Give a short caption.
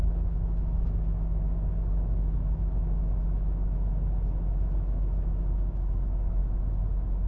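MAN TGX 18.440 truck's diesel engine running while driving, with road noise.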